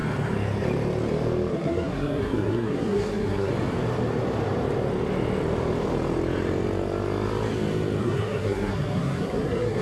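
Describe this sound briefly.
Pit bike engine heard onboard while lapping a track, revving up on the straights and dropping back for the corners, over and over.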